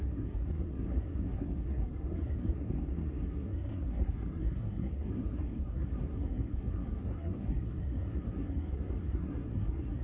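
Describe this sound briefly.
Cabin noise of an Airbus A320neo landing: a steady deep rumble of engines, airflow and runway.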